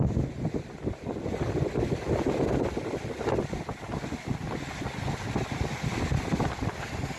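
Muddy floodwater rushing down a swollen river in spate, with gusts of wind buffeting the microphone.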